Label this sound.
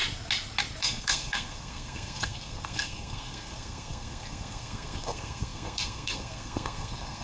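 knife whittling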